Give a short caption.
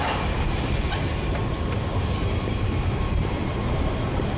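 Wind rushing over a handlebar-mounted camera's microphone and the low rumble of a mountain bike rolling over paving, with a few light rattles.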